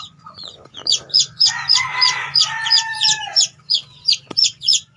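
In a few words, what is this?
chicks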